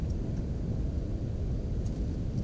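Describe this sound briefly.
Steady low rumble of wind buffeting the microphone.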